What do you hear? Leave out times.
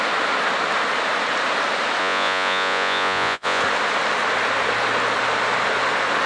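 Flood Geyser's boiling pool surging in eruption preplay.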